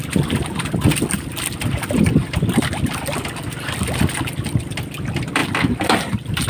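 Wind buffeting the microphone and water slapping against a small fishing boat's hull at sea, with scattered knocks and clicks; the sharpest click comes about five and a half seconds in.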